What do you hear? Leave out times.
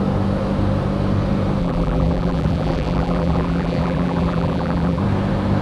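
Steady low mechanical hum with an even rumble beneath it, unchanging throughout, with no distinct events.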